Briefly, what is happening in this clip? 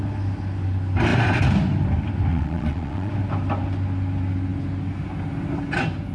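Komatsu hydraulic excavator's diesel engine running steadily under load with a hydraulic whine, its pitch shifting as the arm works.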